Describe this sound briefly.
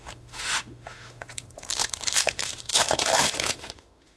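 Foil wrapper of an Upper Deck Series 2 hockey card pack being torn open and crinkled by hand.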